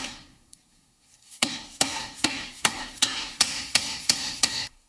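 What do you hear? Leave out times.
Dead-blow hammer striking the cast-iron case of a Dana 20 transfer case to knock loose the crusty, stuck rear output shaft housing: two blows.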